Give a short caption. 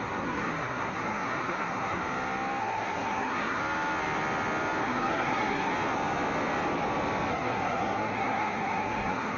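Sport motorcycle engine heard from an onboard camera on the bike, over steady wind rush: the engine note climbs under acceleration, drops suddenly at gear changes and falls away when slowing for corners.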